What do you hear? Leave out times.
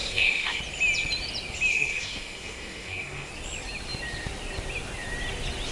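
Several wild birds singing and calling in forest, a busy overlapping mix of short chirps and call phrases, over a steady low rumble of background noise.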